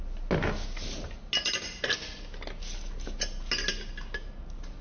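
Wheel guard of a Makita cordless angle grinder being handled and fitted onto the gear head: a string of irregular clinks and clicks of hard parts knocking together.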